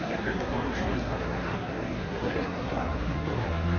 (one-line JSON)
{"title": "Ανθυπασπιστού Μιλτιάδη Γεωργίου, Ξάνθη, Ελλάδα - Central Square/ Κεντρική Πλατεία- 13:15", "date": "2020-05-12 13:45:00", "description": "Men discussing, people talking distant, distant traffic.", "latitude": "41.14", "longitude": "24.89", "altitude": "85", "timezone": "Europe/Athens"}